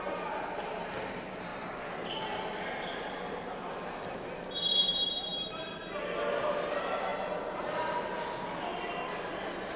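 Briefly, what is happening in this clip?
Gymnasium ambience between volleyball rallies: players calling out in the echoing hall and a ball bouncing on the hardwood floor.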